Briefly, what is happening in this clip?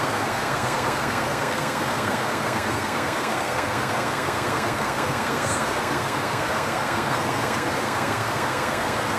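Steady rain falling, an even hiss with no breaks.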